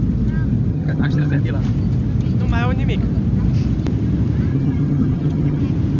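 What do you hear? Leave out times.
Steady low rumble of a jet airliner's cabin noise in flight, with faint passenger voices now and then.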